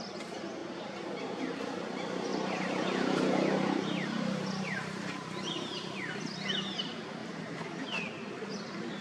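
Many short, high, falling animal chirps in a row, from about one and a half seconds in until near the end, over steady outdoor background noise.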